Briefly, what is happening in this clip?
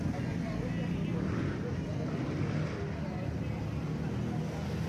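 Steady street din of motorcycles and cars passing, mixed with the chatter of many people.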